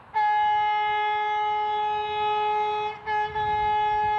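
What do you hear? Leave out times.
Rail motor running away along the track, wheels clicking over the rail joints and fading.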